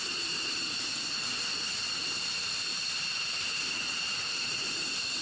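F-15 Eagle's twin jet engines running on the ground: a steady high-pitched whine over a loud, even rush. The sound fades out near the end.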